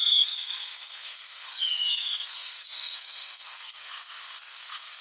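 Birds whistling, several short calls that each slide down in pitch, over a high, regular insect chirping of about two pulses a second.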